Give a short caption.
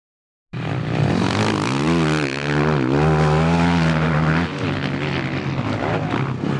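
Motocross bike engine revving hard, its pitch climbing and dropping again and again as the rider twists the throttle and shifts.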